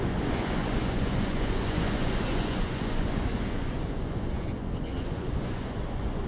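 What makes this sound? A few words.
wind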